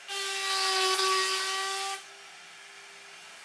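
CNC router's 1.5 kW air-cooled spindle whining steadily at 24,000 RPM. About a third of a second in, its quarter-inch upcut spiral bit cuts a line through wood at 1,100 inches per minute: a loud, harsh cutting noise with a ringing whine that lasts about two seconds, then drops back to the spindle's whine alone.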